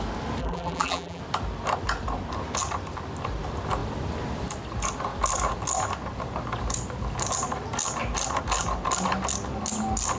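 Ratcheting clicks of a hand screwdriver tightening the bolt of a phone-holder bracket on a motorcycle mirror mount. The clicks come sparsely at first, then in quick runs, closer together, from about halfway through.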